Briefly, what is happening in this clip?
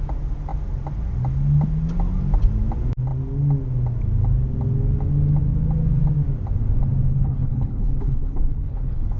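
Turn-signal indicator ticking steadily inside the cabin of a 2021 Cadillac Escalade ESV, over the low hum of the idling engine while stopped.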